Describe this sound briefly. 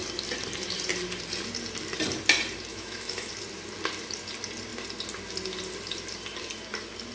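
Tamarind broth with onions and curry leaves simmering in a metal pot, a steady faint sizzle.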